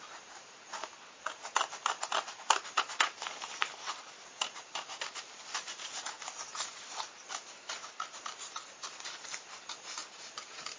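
Scissors cutting through thin cardboard: a run of short, crisp snips at an uneven pace as the blades work around a small circle.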